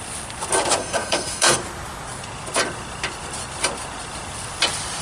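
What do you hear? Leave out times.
Steel band-saw blade being handled and fitted onto the wheels of a portable band sawmill.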